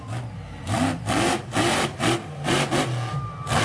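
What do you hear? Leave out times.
Monster truck engine revving hard in a series of quick throttle blips, the pitch rising and falling with each one over a constant low rumble, as the truck pops a wheelie and drives across the dirt arena.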